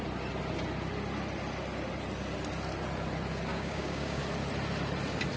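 1958 Massey Ferguson tractor's engine running steadily as the tractor is driven along, a low even drone with no change in pace.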